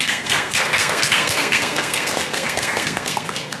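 Congregation applauding, a dense patter of handclaps that slowly dies down.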